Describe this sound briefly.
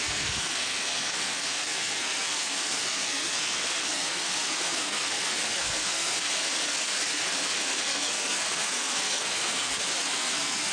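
Waterfall pouring into a pool: a steady rushing hiss that grows gradually louder.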